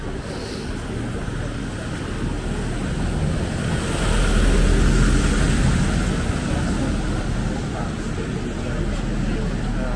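Outdoor street noise on a wet high street: a continuous rush with a low rumble that swells to its loudest around four and a half seconds in and then eases off.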